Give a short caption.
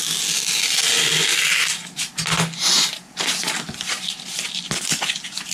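Hobby knife drawn through EPP foam along a steel ruler.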